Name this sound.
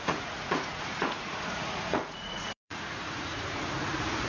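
street ambience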